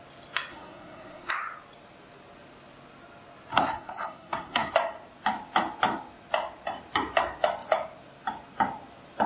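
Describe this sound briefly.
A spatula patting and pressing a battered bread slice in a nonstick frying pan: a couple of single clicks.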